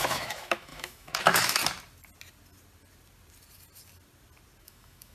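Packaging being handled: two short bursts of rustling and scraping about a second apart, then a few faint clicks near the end.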